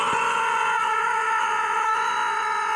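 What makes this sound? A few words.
person screaming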